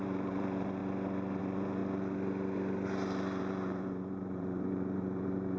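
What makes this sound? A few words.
lawn mower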